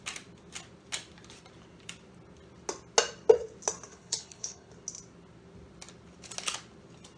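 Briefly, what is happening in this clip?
Metal spoon scraping and clinking against a stainless steel mixing bowl in irregular taps, a few of them sharper clinks that ring briefly, as crumbly oat-and-peanut topping is scooped out.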